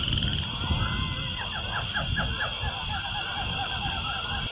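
Outdoor birdsong: a bird or birds giving a rapid series of short, falling call notes over a steady high-pitched drone, with a low rumble underneath that stops shortly before the end.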